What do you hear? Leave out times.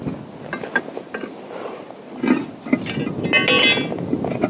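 A steel bar clinking and scraping on the metal cover of an underground fire hydrant pit as the cover is levered open.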